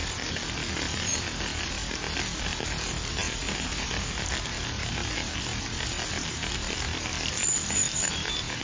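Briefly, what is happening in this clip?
Steady rain falling.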